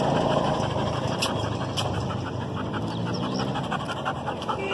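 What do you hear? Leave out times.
A dog panting rapidly and steadily.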